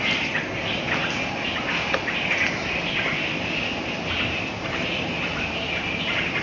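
Birds chirping continuously in the garden, a steady pulsing chorus, with a few faint clicks of a knife cutting into young jackfruit.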